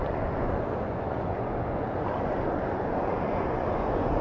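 Steady rushing noise of wind buffeting the camera's microphone, with a fluttering rumble underneath.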